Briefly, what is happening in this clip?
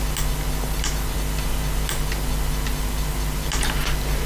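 Computer mouse and keyboard clicks: about fifteen scattered, sharp clicks, some in quick pairs, over a faint steady low hum.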